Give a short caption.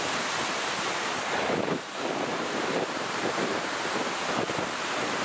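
Muddy flash-flood water rushing and churning over the energy-dissipator blocks of a concrete flood channel, a loud, steady rush that dips briefly a few times.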